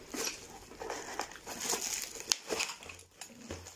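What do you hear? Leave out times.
Plastic bubble wrap crinkling and rustling in irregular crackles as it is handled and pulled off a packaged lantern.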